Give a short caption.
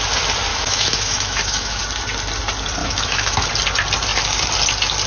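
Battered fish pieces deep-frying in hot oil in a frying pan: a steady sizzle full of crackles, with a few sharper clicks now and then as the fried pieces are lifted out with a slotted metal spoon.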